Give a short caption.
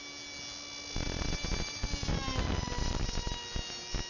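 Electric outrunner motor spinning double wooden propellers on an RC flying wing, giving a high whine with many overtones.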